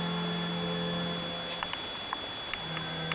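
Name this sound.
hum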